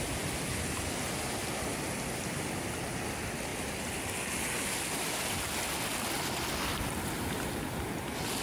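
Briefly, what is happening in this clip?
Ocean surf breaking and washing up a beach, with wind buffeting the microphone.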